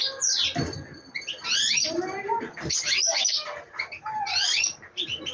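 Small songbird singing in short bursts of quick, twittering chirps that rise and fall in pitch, several phrases with brief pauses between them.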